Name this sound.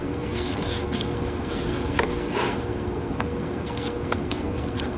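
book pages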